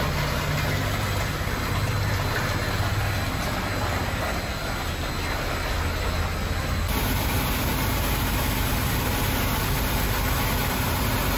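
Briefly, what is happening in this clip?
Steady running noise of a mobile river-desludging plant's machinery: water spilling over the clarifier weirs, the belt filter press and the sludge-cake conveyor.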